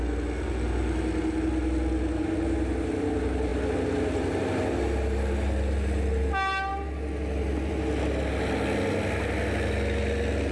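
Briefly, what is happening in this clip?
Sri Lanka Railways S10 diesel multiple unit pulling away, its diesel engine running with a steady low drone.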